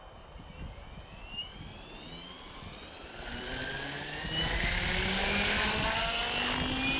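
OMPHOBBY M7 electric RC helicopter spooling up on the ground: the motor and rotor whine rises steadily in pitch as the head speeds up, growing louder about four and a half seconds in. Strong wind buffets the microphone throughout.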